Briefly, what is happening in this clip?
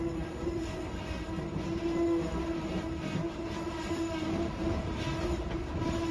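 Narrow-gauge excursion train rolling along with passengers aboard: a steady low rumble from the cars on the track, with a constant humming tone over it.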